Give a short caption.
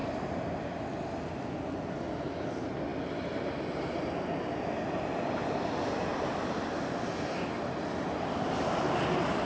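Boiling hot spring churning and surging at its vent, a steady rushing, bubbling noise.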